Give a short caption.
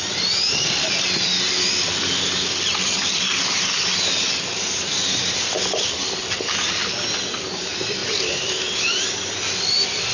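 Several 1/8-scale RC motorcycles racing: their small electric motors give high-pitched whines that rise and fall as the bikes speed up and slow around the corners.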